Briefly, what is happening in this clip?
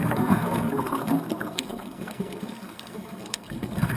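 A scuba diver breathing out through a regulator, recorded underwater.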